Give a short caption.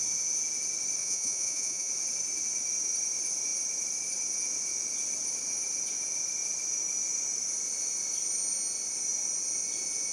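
Rainforest insect chorus.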